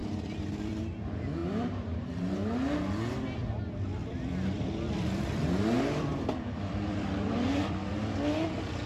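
Several minivan engines revving hard at once, their pitch rising and falling again and again as they accelerate and back off in a demolition derby. A few sharp knocks come near the end.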